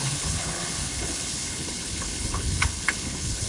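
Chopped onions, garlic and orange pieces sizzling steadily in a pan on a gas grill as they sweat in oil, stirred with a wooden spoon. A few light clicks come in the second half, with a sharper knock at the very end.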